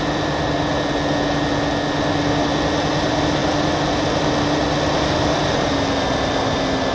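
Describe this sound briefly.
Twin motors and propellers of an FPV model plane running at a steady cruise with a constant drone, with wind rushing over the plane's onboard microphone.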